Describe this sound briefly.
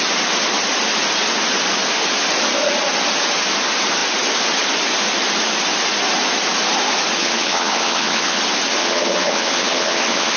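Waterfall rushing into a pool, heard as a steady, loud hiss, heaviest in the high end with almost no low rumble.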